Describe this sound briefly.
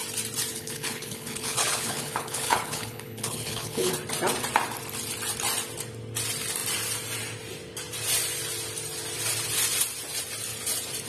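Aluminium foil crinkling and rustling as hands smooth and press it down over a baking tray.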